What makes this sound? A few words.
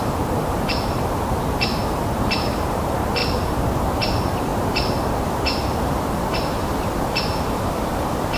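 bird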